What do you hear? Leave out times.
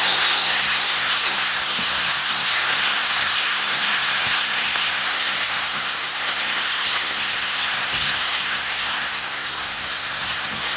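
Hot desi ghee with browned ginger sizzling as the mustard-greens saag goes into the pan.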